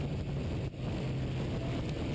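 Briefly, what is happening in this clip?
Honda GoldWing 1500's flat-six engine pulling through the gears.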